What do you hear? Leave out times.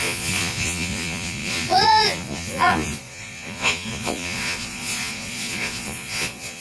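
Hoofbeats of a pony cantering on grass.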